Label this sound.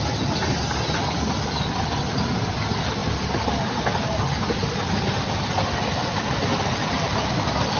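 flowing water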